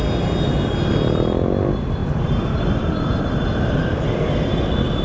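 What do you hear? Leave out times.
Many motorcycle engines running in a slow-moving mass ride.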